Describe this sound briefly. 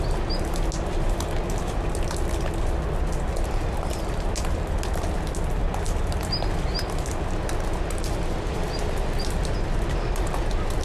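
Crumbs of potting soil pattering onto a metal tray as fingers break up a dracaena's root ball: many small irregular clicks over a steady hiss.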